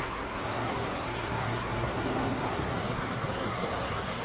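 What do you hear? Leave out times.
Distant firefighting helicopter heard as a steady, even rumble.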